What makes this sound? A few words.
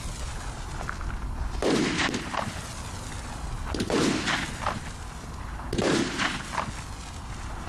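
firework cake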